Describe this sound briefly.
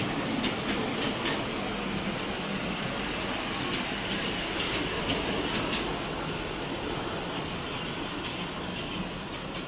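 A ride-on train running along its track.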